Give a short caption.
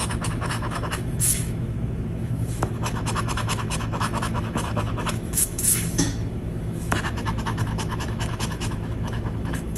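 A coin scratching the coating off a scratch-off lottery ticket, in clusters of short strokes with brief pauses between them.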